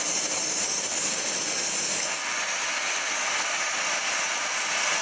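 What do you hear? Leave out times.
Oxy-fuel cutting torch of a Pierce RUR 3500 CNC cutting machine hissing steadily as its oxygen jet cuts through 10 mm St3 steel plate.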